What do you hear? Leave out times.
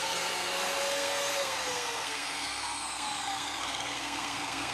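Einhell TC-BJ 900 biscuit joiner switching on together with its dust extractor and plunge-cutting a biscuit slot. Its motor whine rises as it spins up, holds.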